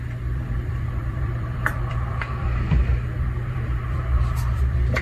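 A steady low hum with a few faint clicks and taps from plastic squeeze bottles of acrylic paint and a paper cup being handled while paint is layered into the cup.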